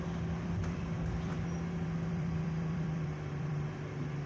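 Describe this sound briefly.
Alexander Dennis Enviro200 bus engine heard from inside the saloon.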